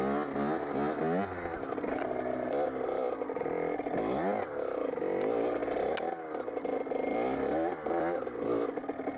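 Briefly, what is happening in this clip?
Two-stroke engine of a 2000 Kawasaki KX80 dirt bike being ridden, revving up and dropping back again and again as the rider works the throttle and shifts gears.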